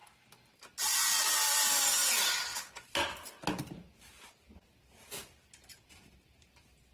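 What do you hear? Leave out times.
Power drill or electric screwdriver run in three short bursts, each winding down in pitch as it stops. Scattered clicks and knocks come between the runs.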